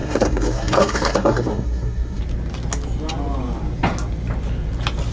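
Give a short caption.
Trading cards and their plastic sleeves being handled and shuffled by hand: soft rustling with scattered light clicks and taps.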